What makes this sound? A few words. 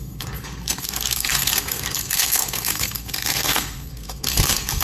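foil wrapper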